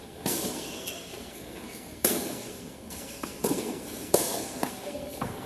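Tennis ball being hit back and forth with rackets in a rally: about five sharp pops at uneven intervals, ball strikes and bounces, each trailing off in the echo of a covered court.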